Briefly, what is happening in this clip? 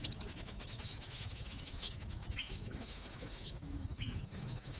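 Recorded lure call of cit kemade songbirds.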